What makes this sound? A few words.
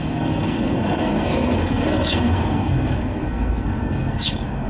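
bird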